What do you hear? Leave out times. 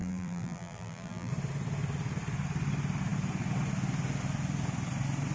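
Motor scooter engines running while riding through floodwater, with a rushing hiss of water spraying off the tyres.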